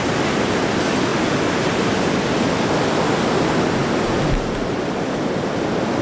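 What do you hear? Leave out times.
Ocean surf breaking and washing up a sandy beach, a steady rushing hiss.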